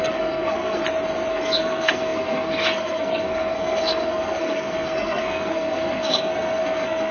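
Steady mechanical hum of a ship under way, holding one unwavering tone, with scattered light clicks and ticks every second or so.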